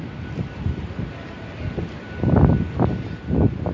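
Wind buffeting the microphone: an irregular low rumble that grows into stronger gusts in the second half.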